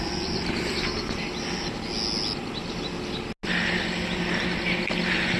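Outdoor ambience of insects chirping in a high, pulsing trill, over a steady low hum. The sound cuts out for an instant a little past halfway.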